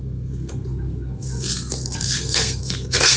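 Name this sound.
plastic wrapping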